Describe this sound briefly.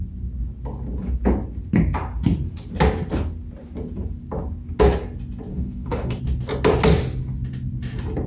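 Hard plastic playset pieces being handled and snapped into place: an irregular string of clicks and knocks.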